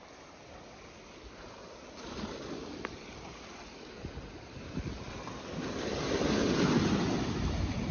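Ocean surf, with waves breaking and washing up the beach, building to its loudest from about five seconds in. Wind buffets the microphone.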